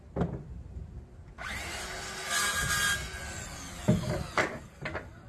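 Circular saw starting up about one and a half seconds in and cutting across a wooden board for about two seconds, loudest in the middle of the cut, then running down. Several sharp knocks of wood follow near the end.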